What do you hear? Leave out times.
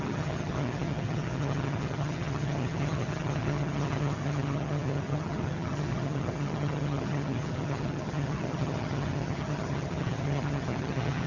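Tour boat's motor running steadily: a low hum under an even rushing noise.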